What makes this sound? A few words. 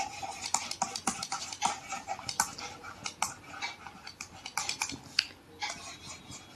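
stylus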